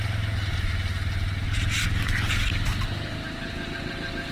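Side-by-side UTV engine running steadily as it drives through shallow muddy water, with a burst of clattering and splashing about two seconds in; the engine drops to a quieter note about three seconds in.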